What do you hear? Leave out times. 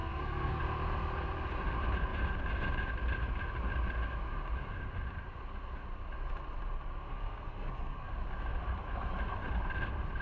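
Motorcycle riding on a city street: the engine runs with wind rushing over the camera mic.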